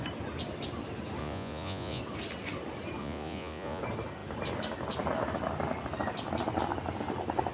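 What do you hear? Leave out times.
Forest ambience.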